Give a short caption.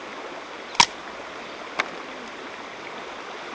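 Steady rush of a shallow stream over rocks.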